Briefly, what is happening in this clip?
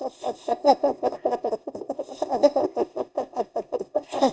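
Domestic cat purring close to the microphone.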